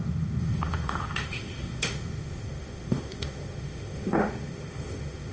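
Small plastic clicks and knocks of a radioactive-source case being opened and handled on a tabletop, with a Geiger counter probe set down over it; about six separate knocks, the loudest a little under four and a half seconds in.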